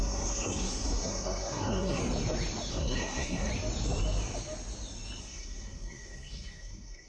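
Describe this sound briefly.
Outdoor-style ambience: a low rumble and hiss with many short, high chirps that fall in pitch, like birdsong.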